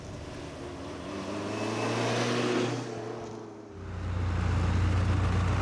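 A pickup truck drives up a gravel road toward the listener and passes, its engine and tyre noise swelling and then fading. About four seconds in, a crawler bulldozer's diesel engine takes over, running steadily with a deep, louder hum.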